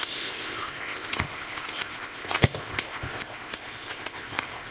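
Raindrops and drips tapping on the vehicle's windshield and roof in sharp, irregular ticks over a steady hiss of rain.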